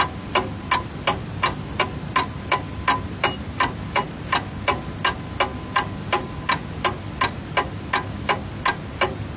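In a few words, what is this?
clock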